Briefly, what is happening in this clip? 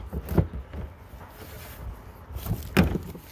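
Refuse truck at work: a low engine rumble under irregular loud bangs and clatter.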